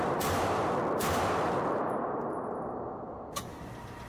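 Two shots from a 9mm STI Hawk 5.0 2011 pistol, about three-quarters of a second apart, echoing in an indoor range lane and dying away. A click a little over three seconds in, then the steady hum of the lane's motorized target carrier bringing the target back.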